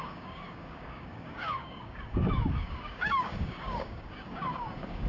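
Gulls calling over the sea, many short falling cries one after another. Wind buffets the microphone in low gusts, most strongly about halfway through.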